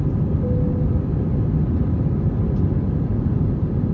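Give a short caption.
Airbus A320 cabin noise during the initial climb after takeoff: the engines at takeoff power make a steady, even rumble, with faint steady whining tones above it, heard from inside the cabin over the wing.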